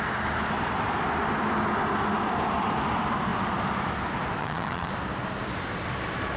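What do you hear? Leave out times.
Cessna 208B Caravan's single Pratt & Whitney PT6A turboprop running steadily at taxi power, a continuous whining hum of turbine and propeller.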